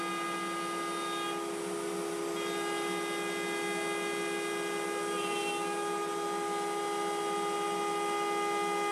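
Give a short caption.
CNC router's spindle router running under load as it mills a pocket into a panel: a steady whine made of several held tones.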